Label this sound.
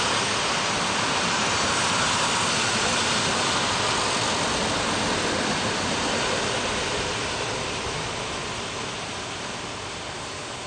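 diesel railcar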